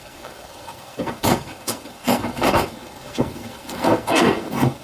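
Plastic opening tool scraping and clicking against the seam of an iPod Video's case as it is pried open. Irregular short scrapes and clicks start about half a second in, with the loudest a little past the middle and a sharp click near the end.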